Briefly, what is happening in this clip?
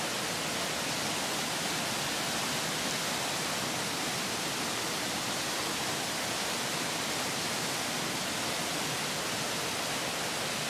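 River in flood rushing through rapids among trees standing in the water: a loud, steady rush of churning white water.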